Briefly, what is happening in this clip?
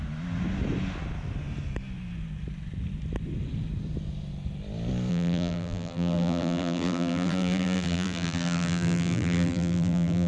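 Dirt bike engine revving.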